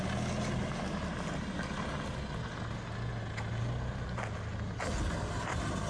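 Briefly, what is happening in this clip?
A 2024 Toyota Tacoma TRD Off-Road pickup's engine running at low revs as the truck crawls past and away over sandy ruts.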